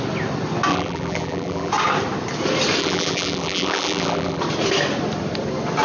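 Scattered short clicks and crackles, about six of them at uneven intervals, the loudest a little past the middle, over a faint steady hiss.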